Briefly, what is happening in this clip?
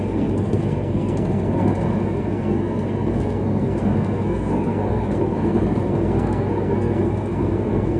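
X31 electric multiple unit running at speed, heard from its rear cab: a steady rumble of wheels on rails with a low hum.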